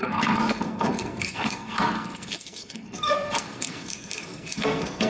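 An irregular run of small clicks and metallic rattles, as of things being handled, with a couple of brief tonal squeaks in the middle and near the end.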